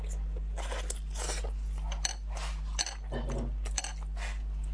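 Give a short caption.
Close-miked eating of squid tentacles.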